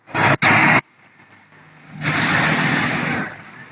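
A city minibus passing close by: engine and road noise swell up loudly for about a second and fade away. A short, loud noisy burst comes just before, near the start.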